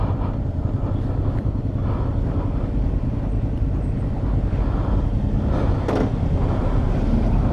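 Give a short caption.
Yamaha Tracer 9 GT's 890 cc three-cylinder engine idling steadily.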